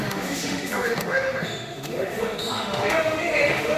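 A basketball bouncing on a hardwood gym floor, under indistinct voices carrying through the large hall.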